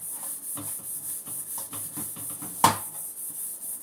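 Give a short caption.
A metal pot being scrubbed by hand in a stainless steel sink: steady rough scouring, with a few sharp knocks of metal on metal.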